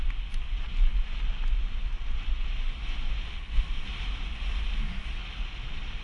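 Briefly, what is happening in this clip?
Wind buffeting the camera microphone as a mountain bike rolls along a dirt trail, over a steady hiss of the tyres on the dry dirt, with a few faint ticks.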